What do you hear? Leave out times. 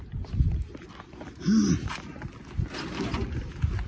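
Short wordless voice sounds.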